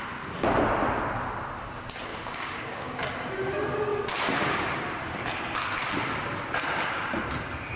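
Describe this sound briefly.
Hockey game play: sharp cracks of sticks on the puck and the puck banging into the boards, three loud hits among smaller clicks, each ringing out in a hard-walled rink.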